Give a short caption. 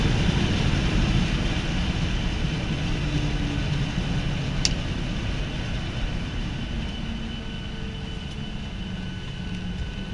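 Cabin noise inside a Ryanair Boeing 737 rolling out on the runway after touchdown: a heavy engine and runway rumble that gradually fades as the plane slows.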